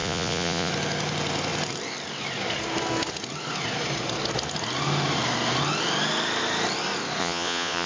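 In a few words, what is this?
car engine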